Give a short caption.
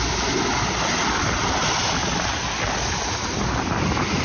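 Sea waves washing and splashing over a rocky shore, swelling and easing as each wave comes in, with wind buffeting the microphone.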